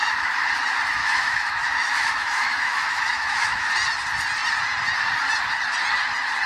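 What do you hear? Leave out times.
A huge flock of snow geese calling all at once as it takes off and wheels overhead, a dense, unbroken din of high honks.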